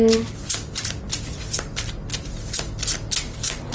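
A deck of tarot cards being shuffled by hand: a run of short, crisp card slaps, about three or four a second.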